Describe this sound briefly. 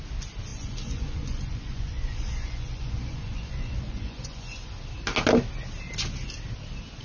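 Small metal jewellery pliers and copper wire being handled.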